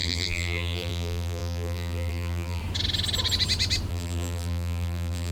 Winkhauser Tal, Deutschland - essen, winkhauser tal, under trees
Unter Bäumen im Naturschutzgebiet Winkhauser Tal. Der Klang der Vögel an einem sonnigem, leicht windigem Fühlingsmorgen. In der Ferne ein Ambulanzwagen, Hunde und eine vorbeifahrende S- Bahn.
Standing under trees at the nature protection zone winkhauser valley. The sounds of the birds at a mild windy, sunny spring morning.
Projekt - Stadtklang//: Hörorte - topographic field recordings and social ambiences
Essen, Germany